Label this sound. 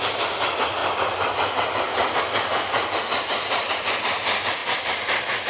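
steam locomotive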